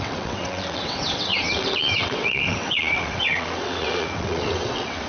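Small songbirds chirping, a string of short bending notes through the middle and a quick higher trill near the end, over a low steady background hum.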